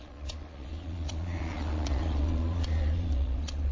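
A motor vehicle passing on the road, its low engine rumble swelling to a peak about halfway through and easing off near the end. Sharp clicks recur about once every second throughout.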